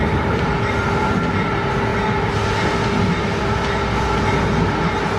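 Diesel locomotive running under way, heard from inside its cab: a steady loud rumble of engine and wheels on rail, with a steady tone running through it.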